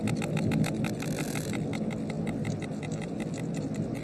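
Sperm whales clicking underwater: a rapid train of sharp clicks, about ten a second, becoming fainter and more irregular after about two seconds, over a low underwater rumble.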